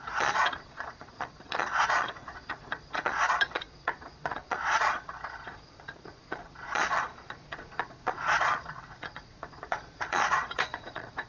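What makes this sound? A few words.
metal tools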